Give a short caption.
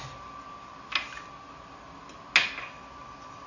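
Spoon clinking and scraping against a ceramic mixing bowl while stirring flour into banana bread batter.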